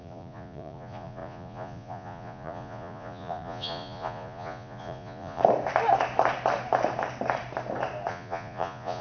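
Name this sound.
table tennis ball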